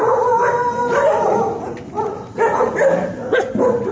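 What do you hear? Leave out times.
Several dogs calling at once.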